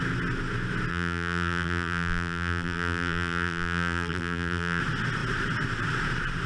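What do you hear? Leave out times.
BMW 2002's four-cylinder engine pulling steadily at track speed, under a loud, even rush of wind over the car.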